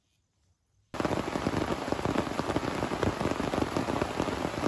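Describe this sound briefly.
Heavy rain falling, a dense steady patter.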